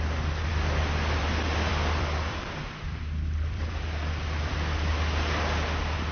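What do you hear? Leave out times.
Lake Michigan waves washing onto a sandy beach.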